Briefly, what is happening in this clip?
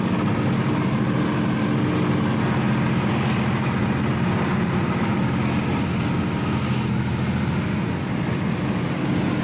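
Sonalika DI-50 RX tractor's diesel engine running steadily as the tractor works through a flooded paddy field, with water and mud splashing and churning from its wheels.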